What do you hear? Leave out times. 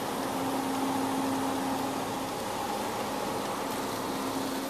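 Drive-through car wash spraying water over a minivan, heard from inside the van: a steady hiss of spray on the body and glass, with a steady machine hum underneath.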